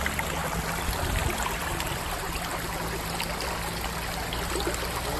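Shallow stream of water flowing and trickling over rocks and debris in a small channel, steady throughout, with a low steady hum beneath.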